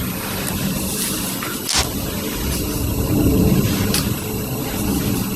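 A playing card set down on a tabletop: one short sharp tap about one and a half seconds in, over quiet room tone.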